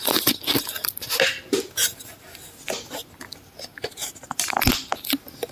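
Handling noise of a USB-C wireless mic receiver being plugged into a phone: scattered clicks, taps and rubbing, with a sharp click about four and a half seconds in. The sound cuts off completely near the end.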